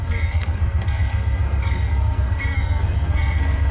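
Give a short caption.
Amtrak GE Genesis P42DC diesel locomotive pulling the Pennsylvanian passenger train in and close past, its engine rumble growing louder as it nears.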